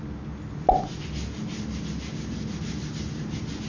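A single sharp wet plop about a second in, then a run of soft, quick rubbing strokes of soap being scrubbed into wet hair.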